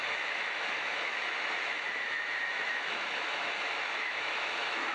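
Steady in-flight cabin noise of a Piper PA-12 Super Cruiser: engine, propeller and rushing air, with a faint steady high tone.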